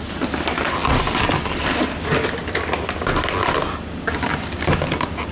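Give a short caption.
Plastic grocery packaging being handled on a table: crinkling with scattered clicks and light knocks of clear plastic clamshell containers.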